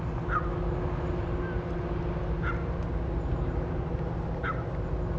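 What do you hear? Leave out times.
Steady low rumble with a droning hum from the large ship and its escort tug under way.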